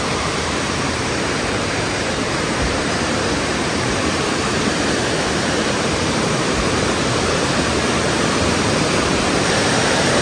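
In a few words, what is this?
waterfall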